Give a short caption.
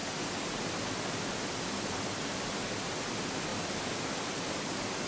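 Tall waterfall crashing down a rock cliff and over boulders, heard close to its foot as a steady, even rush of falling water and spray.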